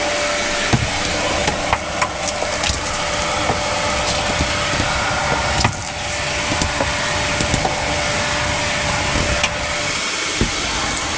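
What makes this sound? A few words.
vacuum cleaner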